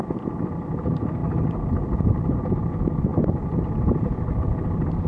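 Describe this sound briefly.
Wind buffeting the microphone: a steady, gusting rumble.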